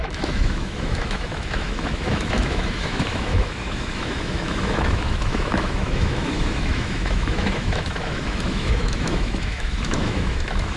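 E-mountain bike rolling along a dirt forest trail: a steady rumble of tyres over dirt and rocks with scattered knocks and rattles from the bike, and wind noise on the camera microphone.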